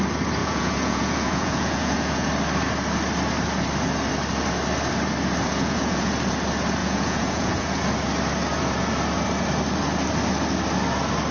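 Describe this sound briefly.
Rice combine harvester running while cutting a crop: a loud, steady mechanical din from the engine and the turning reel, cutter bar and auger.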